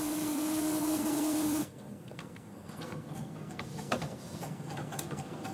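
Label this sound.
steam whistle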